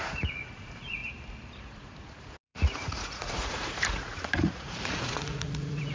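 A few knocks and taps, then about halfway through a rebuilt 36-volt Minn Kota Ultrex electric trolling motor starts and runs with a steady low hum on its water test.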